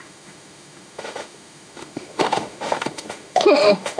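A woman drinking a mouthful of coconut water, quiet at first, then short mouth and throat noises from about two and a half seconds in, and a pitched, wavering vocal groan near the end: a reaction of disgust at the taste.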